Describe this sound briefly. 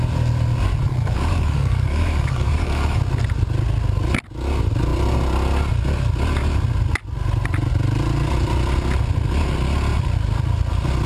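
Dirt bike engine running under varying throttle while riding a trail.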